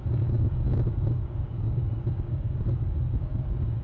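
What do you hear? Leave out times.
Loud low rumble on an outdoor webcam microphone.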